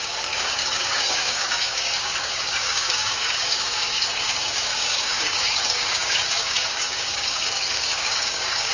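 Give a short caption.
A steady rushing hiss, even and unbroken, heard through the audio of a screen-recorded phone livestream.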